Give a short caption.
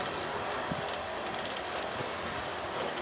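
Freight train of covered hopper cars rolling past at close range: steady noise of steel wheels on the rails.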